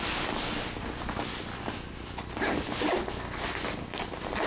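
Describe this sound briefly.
Zipper on a fabric backpack being pulled open in several short strokes, with the bag's fabric rustling as it is handled.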